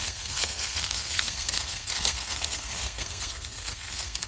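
Dogs' paws crunching and rustling through dry fallen leaves as they run about, a quick, irregular patter of crunches that sounds like an army marching in.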